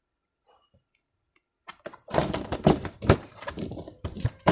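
About two seconds of near silence with a few faint ticks, then a dense run of crackling and clicking from a clear plastic blister pack being worked open to free a toy monster truck.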